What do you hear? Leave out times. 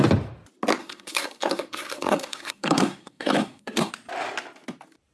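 Irregular clicks and clacks of metal and plastic tool parts being set by hand onto wall pegs and holders, such as a circular saw blade going onto its peg.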